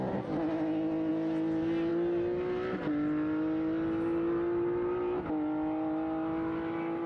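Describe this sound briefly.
Rally cars at speed through corners, their engines rising and falling with the throttle and gear changes.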